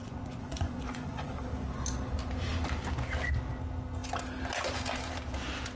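Small clicks and taps of hands handling a plastic Sony CCD-TR71 camcorder body and a small screwdriver at its screws, with a few louder knocks about four and a half seconds in as the camcorder is turned over.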